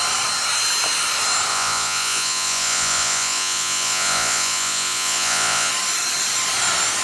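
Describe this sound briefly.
Dyson V6 cordless vacuum cleaner running steadily with a high motor whine, its brush tool rubbing along a wooden desktop.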